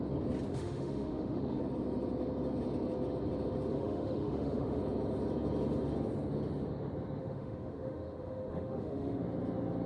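Cabin noise inside a moving coach bus on the motorway: a steady low drone of engine and tyre noise with a steady hum.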